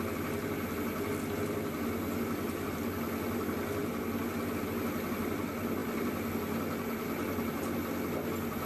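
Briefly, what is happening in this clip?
Milling machine with a new motor and a lead-filled frame running steadily as a roughing end mill chews through steel bar stock under flood coolant. The cutting noise and motor tones stay even, with no pauses.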